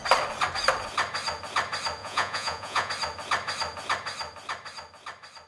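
Defibtech Lifeline ARM automated chest-compression device running continuous compressions: its piston mechanism strokes in a quick, even rhythm of about three beats a second over a steady high whine, fading somewhat near the end.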